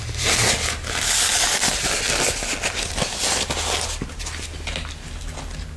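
A plastic Taco Bell hot sauce packet being crinkled and torn open by hand. The crinkling is dense and loudest from about half a second to two and a half seconds in, then eases into softer rustling and handling.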